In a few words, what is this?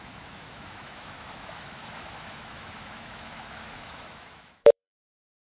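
beep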